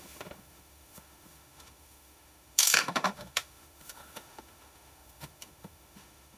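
Hands handling a small plastic wall fitting and its cable: a short scraping rustle about two and a half seconds in, then a few light clicks.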